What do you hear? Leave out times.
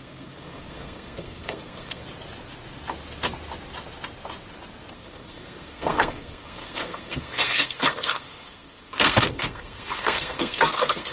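Hand tools and steel parts of a lathe milling slide clinking and knocking against each other.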